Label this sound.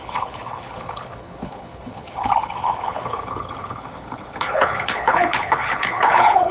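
voices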